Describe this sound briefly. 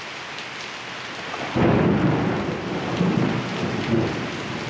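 Steady rain falling in an even hiss.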